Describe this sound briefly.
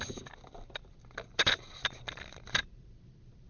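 Handling noise from a webcam being picked up and turned around: irregular clicks, knocks and short scrapes in two clusters, over a steady low hum.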